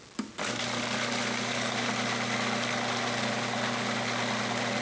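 Electric food processor switched on with a click about half a second in, then its motor running steadily, chopping together the garlic, shallots, capers, anchovy and olives of an aioli base.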